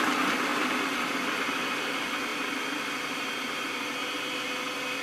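Hamilton Beach food processor motor running steadily, its blade chopping peeled garlic cloves to a puree. The whir eases slightly over the run and cuts off at the end.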